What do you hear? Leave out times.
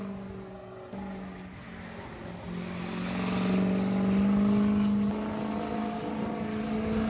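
Diesel Ford Super Duty pickup doing a burnout: the engine is held at high revs with a steady pitch that steps up and down a few times, over the noise of the spinning rear tyres.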